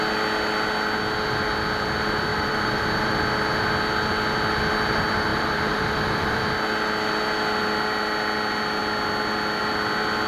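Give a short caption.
Electric motor and propeller of an FX61 flying wing in flight, picked up by the onboard camera: a steady whine over rushing air.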